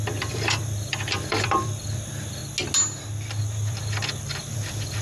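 Ratchet wrench clicking in short runs while bolts holding a tractor's hydraulic condenser are loosened, with a sharp metallic click about two and a half seconds in. A steady low hum runs underneath.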